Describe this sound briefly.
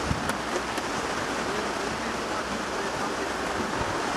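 BR Standard 2-6-4T steam locomotive 80079 drawing slowly in.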